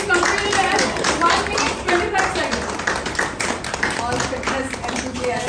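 A small group applauding, with rapid hand claps and voices calling out over them, in acclaim for an announced winner.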